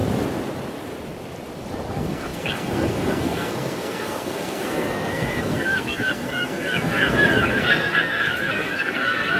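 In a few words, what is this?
birds and surf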